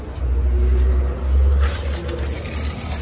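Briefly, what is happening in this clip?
Light metallic clinks and rattles from hands working around the steel cracker plate and drum knives, a few sharp taps spread through, over a steady low rumble of the camera being handled.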